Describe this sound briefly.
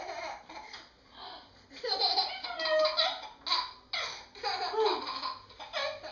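A toddler laughing in repeated short bursts.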